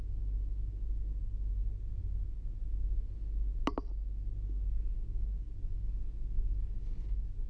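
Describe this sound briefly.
Steady low rumble inside a Leitner eight-seat gondola cabin riding up the haul rope.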